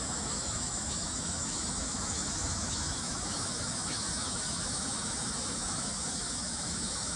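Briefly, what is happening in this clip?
Steady rush of a mountain valley stream.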